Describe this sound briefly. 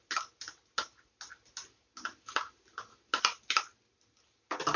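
A spoon scraping and tapping as thick curd is scooped from a plastic cup into a glass bowl of gram flour.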